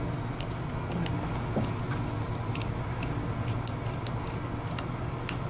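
Light, irregular clicks and ticks, a few a second, from a small Phillips screwdriver turning an M3 bolt into its nut on a plastic geared DC motor mount. They sit over a low steady hum.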